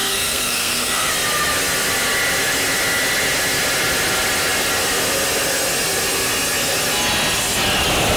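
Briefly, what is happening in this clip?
Metal clanking and knocking as a piece is set in the saw.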